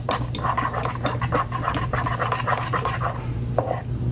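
Spoons stirring sticky glue slime in bowls, a quick run of wet scraping and squelching clicks.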